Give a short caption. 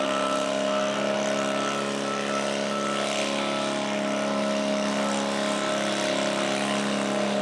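Stock altered garden tractor's engine working hard under load as it pulls a sled.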